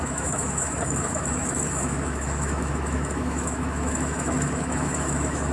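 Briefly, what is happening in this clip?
Truck running along a road, heard from inside the cab: a steady low engine drone with road noise, small rattles and clicks, and a high thin buzz that comes and goes.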